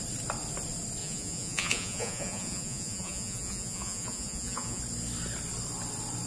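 Steady, high-pitched chirring of night insects that does not let up. Over it come a few small clicks and taps, the sharpest about one and a half seconds in, from hands picking at food on plates.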